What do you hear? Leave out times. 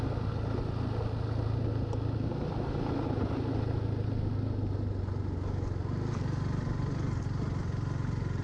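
Motorcycle engine running steadily while riding, its note shifting a little now and then.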